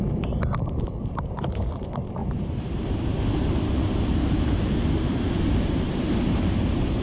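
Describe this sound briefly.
Sgwd yr Eira waterfall in heavy flood: a loud, steady roar of falling water. For the first two-thirds it sounds muffled.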